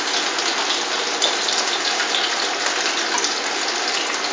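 Soaked rice noodles sizzling steadily in a hot oiled frying pan over high heat, with faint crackles.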